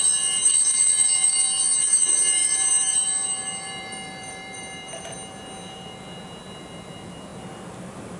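Altar bells ringing at the elevation of the host during the consecration: a shimmering cluster of high, steady tones that rings out and then fades away over the first half.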